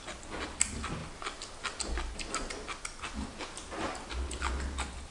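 Chewing a mouthful of crunchy seasoned soybean sprouts: a quiet run of small, irregular crisp clicks and crunches.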